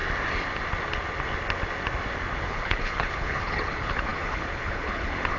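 Motorcycle riding along at a steady pace: engine and road noise held at an even level, with wind rushing over the rider's microphone.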